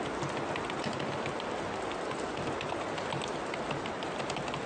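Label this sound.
rain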